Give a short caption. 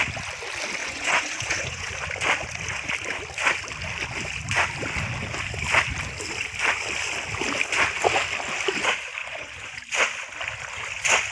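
Shallow muddy water splashing as a boy wades through it and plunges a conical bamboo polo fish trap.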